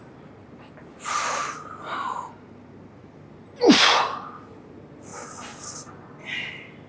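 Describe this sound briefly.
A man's sharp, forceful breaths through nose and mouth in time with the reps of a barbell row.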